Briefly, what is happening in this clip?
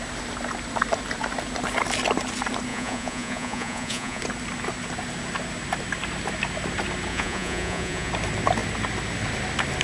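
Pot-bellied pigs munching carrot pieces and scraps off the grass: faint, irregular crunching and clicking of chewing and rooting.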